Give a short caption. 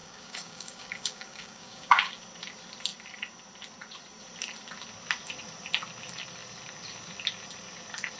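Liquid poured from a carton into a glass bowl.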